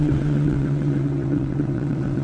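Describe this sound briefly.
1992 Honda CB750 Nighthawk's carbureted inline-four, on its stock exhaust run without mufflers, under way on the road. Its note climbs under throttle and drops back at gear changes several times, holding steady between. Wind buffets the microphone underneath.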